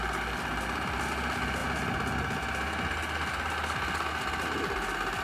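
Walking tractor's single-cylinder diesel engine running steadily under load, with a fast, even chugging beat, as it pulls a loaded trailer out of mud.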